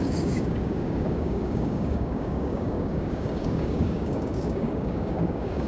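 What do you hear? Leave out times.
Steady wind rushing over the microphone, with sea waves washing against a small open boat.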